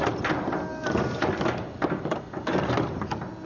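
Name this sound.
cart dumper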